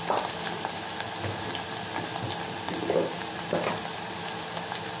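Chopped small onions frying in hot oil in a stainless steel pot, a steady sizzle with scattered crackles and a few louder pops.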